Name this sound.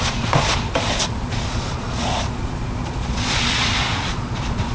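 paintbrush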